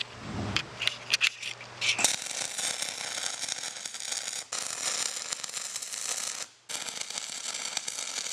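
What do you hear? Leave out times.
MIG welding arc running hard-facing wire, crackling and sizzling as beads are laid on steel.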